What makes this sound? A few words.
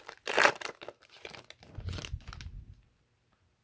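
foil wrapper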